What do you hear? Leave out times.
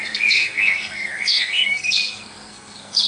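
Garden songbirds calling.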